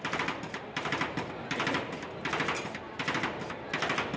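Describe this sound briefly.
Metal spatulas chopping and tapping rapidly on a steel cold plate as rolled ice cream is mixed.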